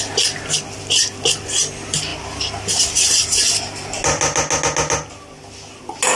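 Wire whisk beating thick semolina and gram-flour batter in a stainless steel bowl, a wet swish at each stroke about three times a second. About halfway through comes a quick run of sharp metal taps of the whisk on the bowl, then one more knock near the end.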